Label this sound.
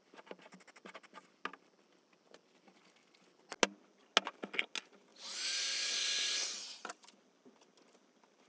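power tool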